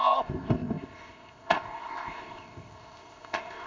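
Stunt scooter wheels rolling on a concrete skate bowl, with two sharp clacks of the scooter hitting the concrete, one just under two seconds in and one about three and a half seconds in. A voice shouts at the very start.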